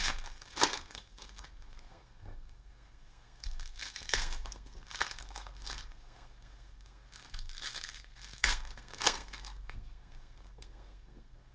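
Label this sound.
card pack wrapper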